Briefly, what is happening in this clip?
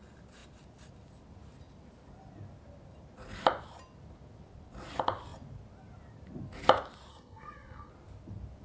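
Small kitchen knife slicing through fresh strawberries on a wooden cutting board.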